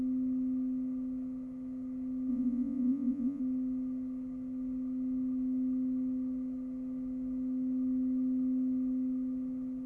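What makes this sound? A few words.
singing bowl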